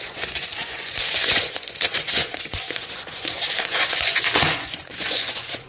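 Black plastic shipping packaging being crumpled and torn open by hand: an irregular crinkling full of sharp crackles.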